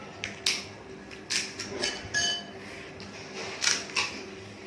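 Short, sharp clicks and crunches at irregular moments, about seven in a few seconds: crisp panipuri shells being bitten and filled, and a syringe and spoon clinking against the bowls of pani. A couple of the clinks ring briefly.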